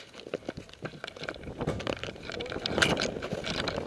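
Metal sling swivel on an airsoft AK-74M replica rattling right at the gun-mounted microphone, an irregular run of sharp clicks. It is mixed with crunching footsteps in snow as the shooter gets up and moves, growing busier about one and a half seconds in and densest near the middle.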